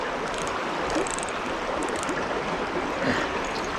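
Shallow creek water running steadily over rocks, with a few faint light clicks in the first half.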